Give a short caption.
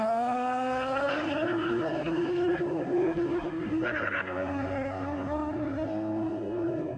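Rally car engines. First a Renault Clio rally car's engine revs up and down in repeated bursts.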